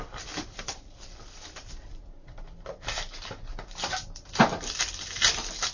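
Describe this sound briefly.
A small cardboard trading-card box is handled and opened with a series of sharp knocks and scrapes. Later a foil-wrapped card pack crinkles and tears open.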